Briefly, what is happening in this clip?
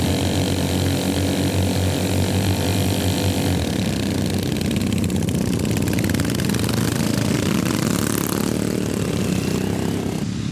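Several racing ride-on lawnmower engines running hard as the mowers race over a bumpy grass track, a continuous loud drone. The sound changes abruptly a few times.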